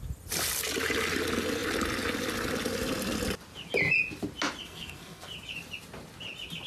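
Water running steadily from a garden hose for about three seconds, then cutting off abruptly. After it come a few faint, short high chirps of chicks and a couple of light knocks.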